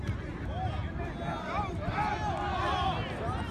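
Several distant voices talking and calling out at once, overlapping, over a low rumbling noise.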